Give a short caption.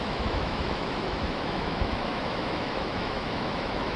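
Multnomah Creek rushing over rocks at the top of Multnomah Falls: a steady, unbroken rush of falling water.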